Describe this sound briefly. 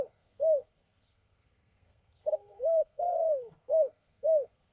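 Spotted dove (tekukur) calling: a phrase of about five coos.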